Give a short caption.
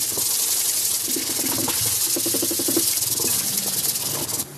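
Aerosol spray can spraying.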